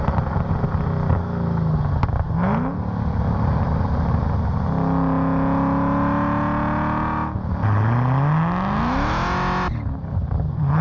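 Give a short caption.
Cadillac CTS-V's V8 with a loud exhaust accelerating hard through a manual gearbox. The engine note rises in pitch through each gear and drops briefly at every upshift.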